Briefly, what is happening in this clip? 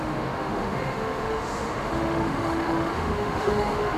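Steady city street noise: a low rumble of road traffic.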